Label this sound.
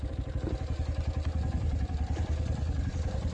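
motorcycle engine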